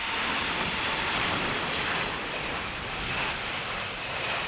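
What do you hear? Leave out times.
Boeing 747-400's four turbofan engines on final approach, a steady jet roar with a high whine that falls slowly in pitch as the airliner passes low overhead.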